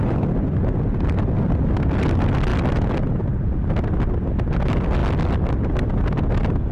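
Loud wind buffeting the microphone at a moving car's open side window, gusting unevenly over the car's low road rumble.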